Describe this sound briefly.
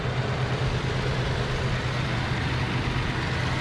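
1991 Toyota Pickup's 3.0-litre V6 running at a steady idle.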